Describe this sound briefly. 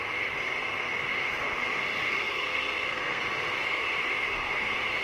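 Countertop blender motor running steadily at one even pitch, blending a thick sauce with a piece of boiled potato added to thicken it.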